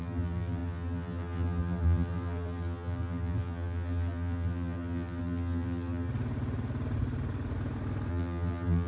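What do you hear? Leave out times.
A farm vehicle's engine running steadily at low speed.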